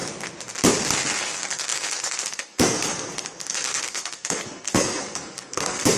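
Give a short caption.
A 10-shot firework cake of 30 mm shells firing: a series of sharp bangs.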